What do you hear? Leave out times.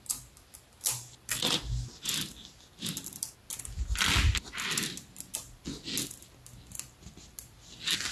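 Small neodymium magnetic balls clicking and snapping against each other as they are pressed onto a magnetic-ball sculpture, in scattered clusters of sharp clicks.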